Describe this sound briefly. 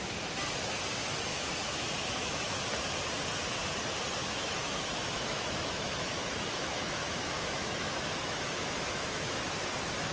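Waterfall and river rapids rushing, a steady, even noise of falling water.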